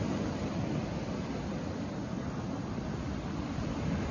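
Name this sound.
ocean waves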